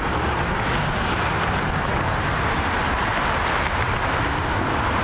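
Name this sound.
jet engine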